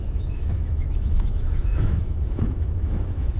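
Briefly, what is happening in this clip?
Fishing reel ratcheting in about four short runs.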